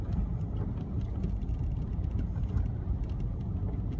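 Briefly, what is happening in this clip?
Car driving, heard from inside the cabin: a steady low rumble of engine and tyres on the road.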